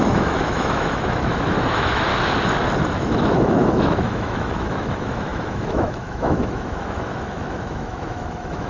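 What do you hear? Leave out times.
Wind rushing over the microphone and road noise from riding along a street, over a low steady hum.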